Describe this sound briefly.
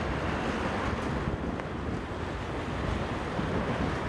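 Jet engines of an Airbus A330-300 at high thrust as it climbs away, a steady, even rumble with no clear pitch. Strong wind buffets the microphone throughout.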